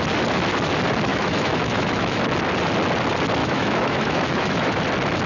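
Loud, steady wind rush buffeting the microphone of a phone carried on a moving motorcycle, with the bike's running and road noise blended into it.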